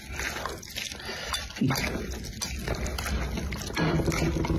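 Close-miked eating: chewing and the wet squish of sauce-coated noodles, with sharp clicks of chopsticks against the bowl. A short hummed voice comes in about four seconds in.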